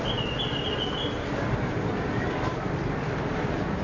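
Steady, dense road-traffic noise from a busy street below, mixed with a crowd. A brief high squeal starts about a third of a second in and lasts about a second.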